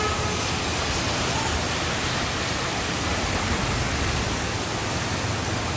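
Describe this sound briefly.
Heavy rain pouring steadily on trees and a street.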